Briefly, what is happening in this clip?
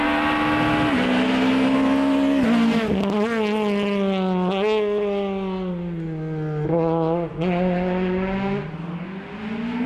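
Peugeot 208 R2 rally car's 1.6-litre four-cylinder engine driven hard. The revs climb, drop at gear changes and fall away as the car lifts for corners, over and over, with a few sharp cracks.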